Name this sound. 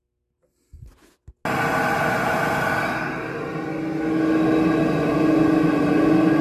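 flow bench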